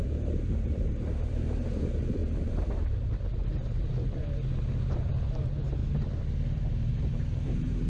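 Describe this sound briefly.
Motorcycle engine running at road speed under a heavy rush of wind on the microphone.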